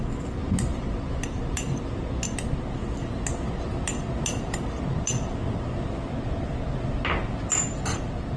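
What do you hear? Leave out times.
Small metal spoon tapping and clinking against a ceramic dish and a glass teacup.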